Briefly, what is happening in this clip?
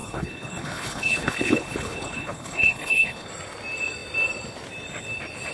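A dog digging at the dirt of a burrow.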